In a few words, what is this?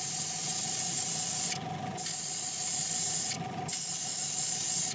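airbrush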